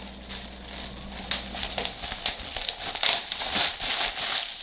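Plastic bag and bubble wrap crinkling and crackling as hands unwrap packed parts, with many short sharp crackles that grow louder about halfway through.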